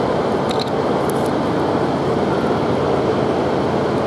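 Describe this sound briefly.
Steady, even rumbling hum of a railway station under its glass trainshed roof, from trains standing at the platforms, with a couple of faint clicks.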